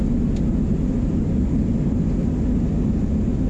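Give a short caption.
Airbus A321-231's IAE V2500 turbofan engines at takeoff thrust with runway rumble, heard inside the cabin behind the wing during the takeoff roll: a loud, steady, deep rumble.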